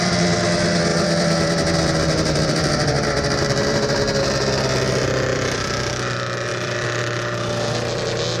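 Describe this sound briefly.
Vintage racing snowmobile's two-stroke engine heard from on board.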